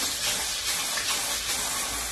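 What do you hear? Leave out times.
Kitchen tap running steadily into a metal pot, rinsing rice before cooking.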